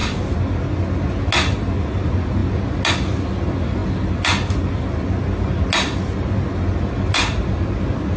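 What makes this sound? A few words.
metronome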